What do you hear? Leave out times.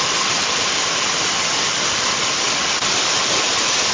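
Large horizontal band sawmill running, its blade cutting lengthwise through a big log of red incense wood with a steady hiss and a faint whine.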